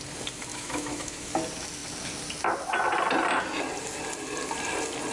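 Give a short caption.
Chopped onions sizzling in hot olive oil in a frying pan.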